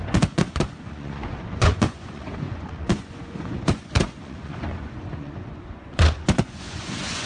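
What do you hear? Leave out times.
Aerial firework shells bursting overhead: about a dozen sharp bangs, several coming in quick clusters of two or three, over a steady hiss.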